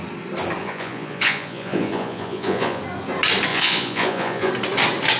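Ceramic cups and metal espresso-machine parts clinking and knocking as a barista works at the machine: scattered sharp clinks, with several close together about three and a half seconds in.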